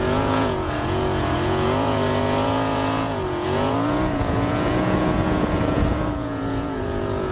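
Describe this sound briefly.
Winged sprint car's V8 engine running at high revs, heard from on board the car.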